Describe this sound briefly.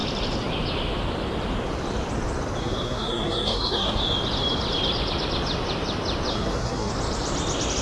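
Ocean surf washing in, with two swells of waves breaking.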